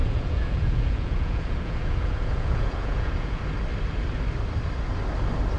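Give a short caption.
Steady low rumble of a car driving slowly: road and engine noise, with wind buffeting the microphone through an open side window.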